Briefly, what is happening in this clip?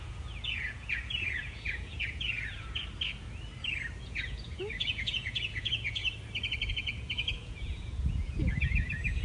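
Wild birds singing and chirping, with repeated rapid trills and shorter lower-pitched calls.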